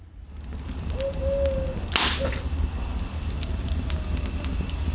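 Open wood fire crackling faintly with scattered small pops, and one louder hissing pop a little over two seconds in.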